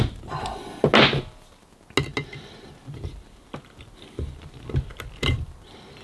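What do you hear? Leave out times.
Screwdriver prying and scraping at the stuck rubber impeller of a bronze Sherwood G65 raw water pump, with scattered metallic clicks and a few sharp knocks as the pump shifts on the wooden bench. The impeller will not come free.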